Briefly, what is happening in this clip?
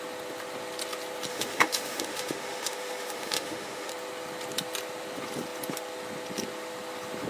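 Hands unpacking and handling packaged items on a desk: plastic packaging crinkling and boxes and bottles clicking and knocking as they are picked up and set down.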